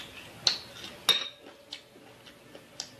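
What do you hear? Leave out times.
Close-miked eating by hand: scattered sharp wet clicks of chewing and lip smacks.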